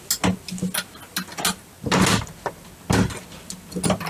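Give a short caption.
Irregular knocks and clicks.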